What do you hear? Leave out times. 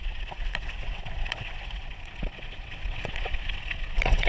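Mountain bike rolling downhill on a loose gravel road: tyres crunching over the gravel, with frequent sharp rattles and knocks from the bike over bumps and a steady low rumble underneath.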